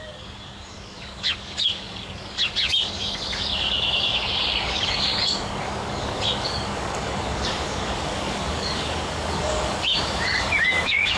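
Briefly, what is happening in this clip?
Several birds singing and chirping in short, varied calls over a steady outdoor hiss.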